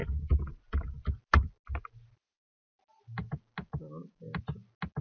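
Computer keyboard typing heard through a desk microphone: quick key clicks with dull thuds, in two runs with a short pause near the middle.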